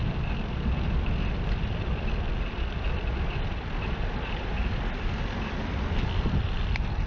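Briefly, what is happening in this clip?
Steady wind rumble and road noise on a bicycle-mounted camera's microphone while riding.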